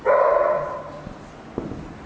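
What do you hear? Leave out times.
Marker squeaking on a whiteboard as a word is written and underlined.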